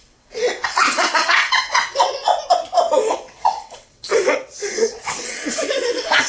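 A woman and a teenage boy laughing loudly together in pulsing, breathy bursts, starting about half a second in.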